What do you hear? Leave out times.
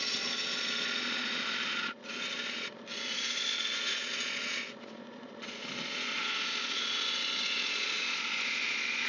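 A gouge cutting the outside of a large wooden vase blank spinning on a lathe: a steady scraping hiss as shavings peel off, broken by about seven brief gaps where the tool lifts off the wood.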